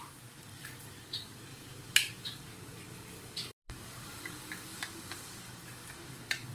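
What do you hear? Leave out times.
Kitchen knife cutting a slab of steamed egg on a plate, the blade giving sharp, irregular clicks and taps against the plate, with a faint low hum underneath.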